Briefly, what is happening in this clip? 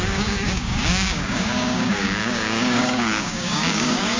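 Several motocross dirt bike engines revving as the bikes race round a dirt track, their pitch rising and falling with the throttle.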